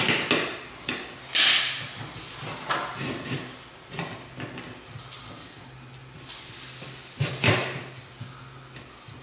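A ceiling fan's housing being pushed and turned up against its ceiling mount: a series of knocks, scrapes and rattles, the loudest about a second in and again about seven seconds in, over a faint steady hum.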